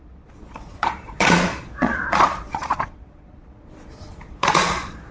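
Plastic audio cassette cases clacking as they are picked up and set down. There is a cluster of short clatters in the first half and another sharp clack near the end.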